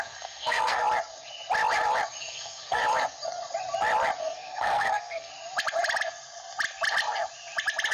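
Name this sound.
quail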